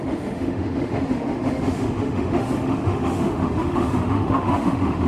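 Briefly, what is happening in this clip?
A train running on its track, the wheels clicking rhythmically over the rails with a steady rumble underneath.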